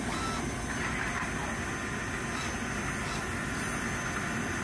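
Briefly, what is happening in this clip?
Traub TNL-26 CNC Swiss-type lathe running through its machining cycle: a steady mechanical hum of the spindles with a faint steady whine, as it drills on the main spindle and bores on the sub spindle.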